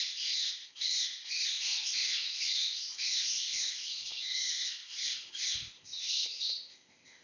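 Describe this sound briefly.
Several pineapple green-cheeked conures squawking and chattering, harsh high calls following one another in quick succession.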